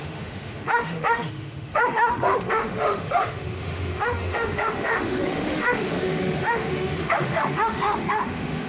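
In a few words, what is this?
dog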